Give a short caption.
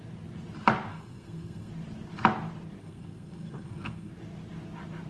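Chef's knife cutting through kiwi fruit and knocking on a plastic cutting board.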